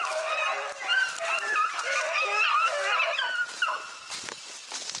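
A pack of beagles baying in full cry on a running swamp rabbit, many voices overlapping. A single sharp crack comes about four seconds in, and the baying breaks off after it.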